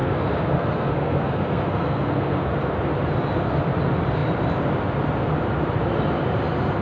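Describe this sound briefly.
Steady, unchanging rushing noise with a low hum, the ambient sound of a large carpeted mosque prayer hall.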